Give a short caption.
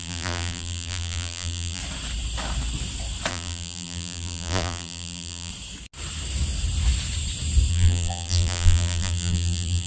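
Steady high-pitched drone of insects in the countryside, with low wind rumble on the microphone. Scattered light clicks and rustles and a few short bird chirps break in.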